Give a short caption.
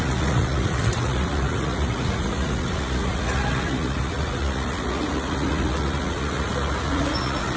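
Street traffic with a motor vehicle's engine running close by.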